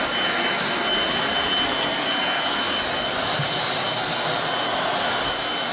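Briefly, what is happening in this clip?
Bagless canister vacuum cleaner running steadily, its floor brush being pushed over a hardwood floor, with a few brief knocks along the way.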